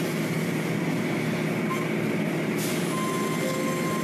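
Automatic car wash heard from inside the car: water and soapy foam pouring and spraying over the windshield and body, with the wash machinery running. A steady, dense noise that holds at one level.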